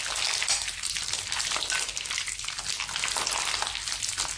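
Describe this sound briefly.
Crunchy slime full of foam beads being stirred with a spoon in a glass bowl, giving scattered sticky squelches and clicks.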